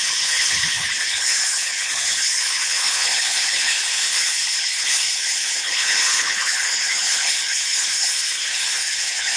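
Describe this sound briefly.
Steam tank locomotive No. 16440 blowing off steam from its safety valves, a steady hiss that runs unbroken; the boiler is at full working pressure.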